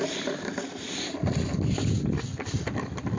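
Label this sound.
toy tractor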